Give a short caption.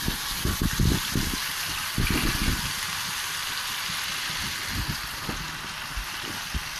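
Masala-coated potato slices deep-frying in hot oil.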